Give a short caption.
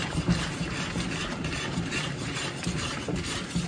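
Vegetable Manchurian gravy boiling in a wok.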